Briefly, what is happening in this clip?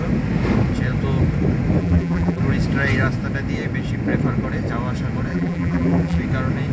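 Inside a moving car's cabin: steady engine and tyre hum on the road.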